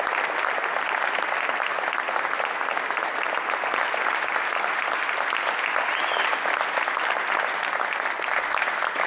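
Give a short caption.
Audience applauding: a steady, dense clatter of hand claps, with a few louder individual claps standing out.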